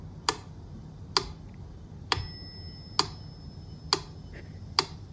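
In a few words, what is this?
ticking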